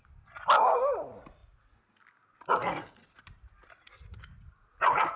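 Dog barking three times, about two seconds apart; the first bark is the loudest and longest, dropping in pitch as it trails off.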